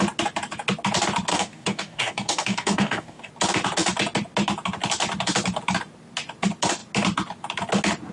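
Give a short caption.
Typing on a computer keyboard: rapid key clicks in runs, broken by a few short pauses.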